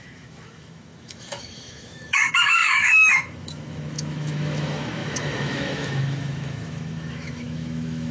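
A rooster crows once, a loud call of about a second that starts about two seconds in. A low steady hum follows.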